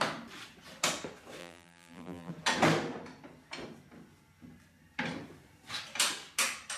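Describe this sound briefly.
Metal clanks, knocks and scrapes as the steel sliding table and cover plate of a combination woodworking machine are shifted and lifted off. There are about ten separate knocks.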